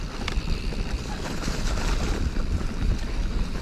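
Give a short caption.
Wind buffeting the microphone of a chest-mounted GoPro on a moving mountain bike, a heavy low rumble mixed with tyre and trail noise.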